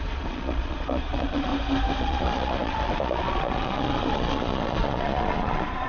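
Red DB S-Bahn electric multiple unit accelerating away, its traction motors giving a steadily rising whine, with scattered clicks of its wheels over rail joints.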